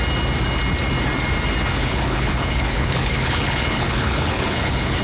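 Steady wind rumble on the microphone over the wash of river water, with a steam sternwheeler's paddlewheel churning in the distance.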